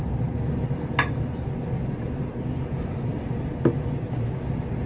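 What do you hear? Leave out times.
Kitchen room tone.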